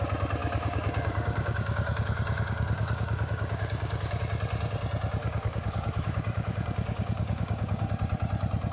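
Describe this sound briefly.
Hand tractor's single-cylinder diesel engine running steadily with a rapid, even chugging.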